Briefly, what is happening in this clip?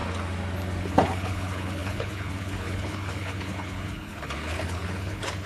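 Diesel engine of a forestry log-handling machine running steadily as its hydraulic crane grapple works a load of logs, with a few sharp wooden knocks of logs striking each other.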